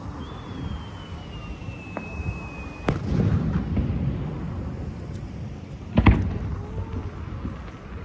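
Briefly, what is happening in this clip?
Aerial fireworks shells bursting over water.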